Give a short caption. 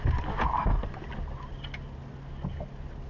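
A released bass dropped back into the lake with a short splash.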